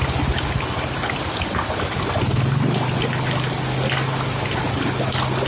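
Small rocky river rushing over cascades and little waterfalls: a steady watery hiss with scattered splashes. A low hum swells about two seconds in and fades again.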